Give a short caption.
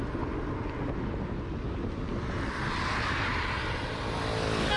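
Steady wind rumble on the microphone and road noise from riding along a road, with a steady engine-like hum.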